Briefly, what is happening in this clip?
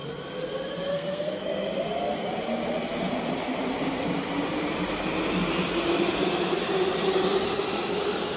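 Electric subway train pulling out of an underground platform.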